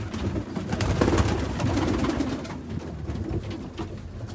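Domestic pigeons cooing in a loft, with many short rustles and knocks, busiest in the first three seconds.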